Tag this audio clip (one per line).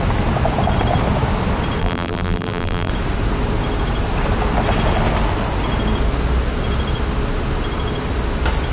Binaural
Central
field-recording
Hong-Kong
traffic